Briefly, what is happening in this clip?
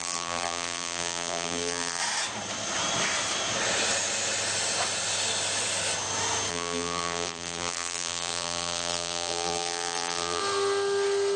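Three-spindle PORTACENTER CNC machining centre milling brass parts: spindles whining as they speed up and slow down, over a steady hiss of coolant spray, with scattered short knocks.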